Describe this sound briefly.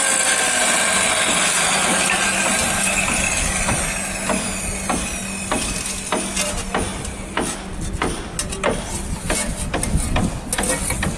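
Hand-held angle grinder cutting a ceramic wall tile.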